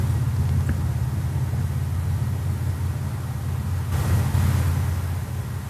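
Steady low hum under an even hiss of background noise, with no speech; the hiss swells briefly about four seconds in.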